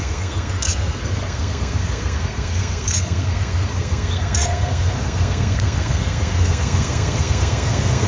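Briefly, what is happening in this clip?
A Trenitalia Minuetto regional train running by.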